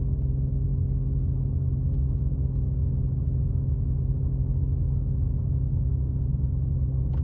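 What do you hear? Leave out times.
Car engine and road noise heard from inside the cabin while driving at a steady speed.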